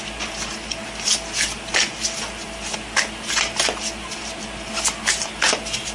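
Tarot cards being shuffled and handled: a scatter of faint, sharp card snaps and flicks, about nine in all, over a faint steady hum.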